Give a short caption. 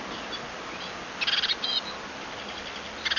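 Blue tits calling: a few thin, high chirps.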